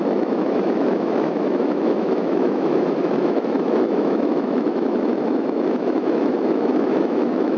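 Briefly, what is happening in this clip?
Steady shipboard ambience on an open deck at sea: an even rushing with no distinct events.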